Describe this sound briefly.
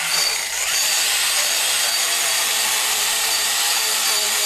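Cordless angle grinder with a wire cup brush scrubbing rust and old paint off a truck's steel frame. Its motor spins up and winds down several times between passes.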